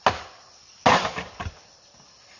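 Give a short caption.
A machete chopping into bamboo: five sharp, irregularly spaced chops with a couple of lighter knocks.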